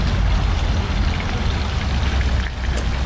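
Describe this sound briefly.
Water running steadily in a small stream.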